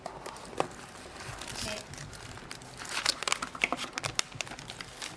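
Plastic packaging bags crinkling and rustling as they are handled, with scattered small clicks; the crinkling gets busier and louder about halfway through.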